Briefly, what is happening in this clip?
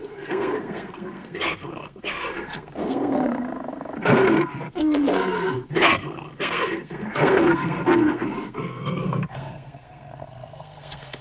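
Black panther growling and roaring in a string of bursts.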